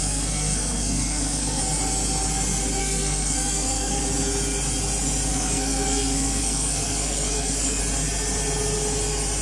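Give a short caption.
Arctic L800TA front-loading washing machine running a wash: its motor whirs steadily as the drum turns.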